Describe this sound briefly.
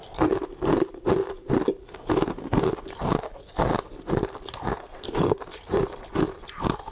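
Frozen blue ice cubes being bitten and chewed: a dense run of sharp, loud crunches as the ice cracks between the teeth, with a few short pauses.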